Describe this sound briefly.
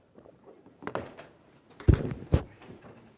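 Handling noise on a table: a few scattered knocks and clunks as objects are moved and set down.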